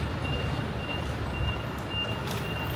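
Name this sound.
reversing alarm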